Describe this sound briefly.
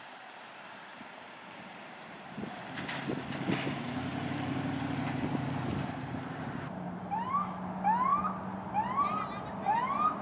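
Emergency vehicle sirens in traffic.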